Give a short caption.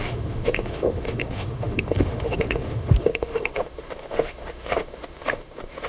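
Close-miked chewing of crispy fried chicken nugget.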